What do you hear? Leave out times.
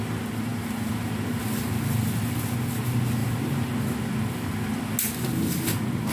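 Refrigerator compressor running with a steady low hum.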